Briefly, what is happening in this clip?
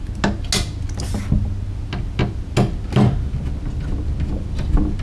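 Irregular small metallic clicks and ticks of a screwdriver turning the mounting screws of an Arctic i11 CPU cooler down a little at a time, over a faint low steady hum.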